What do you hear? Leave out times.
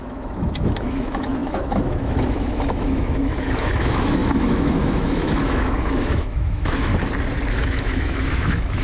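Transition Sentinel full-suspension mountain bike ridden down a trail: steady rush of wind on the microphone and rolling tyre noise, with frequent short rattles and knocks from the bike over rough ground.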